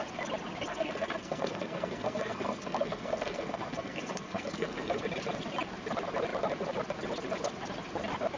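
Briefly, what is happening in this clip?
Continuous splashing and gurgling of water, uneven but without a break.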